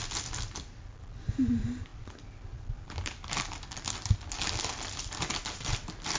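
Soft plastic baby-wipes pack crinkling as it is handled, in rapid irregular crackles. The crackling runs for a second and a half, pauses, then picks up again for the last four seconds.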